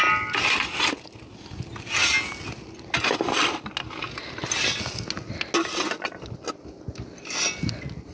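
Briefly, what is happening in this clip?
Long-handled shovel digging into stony soil.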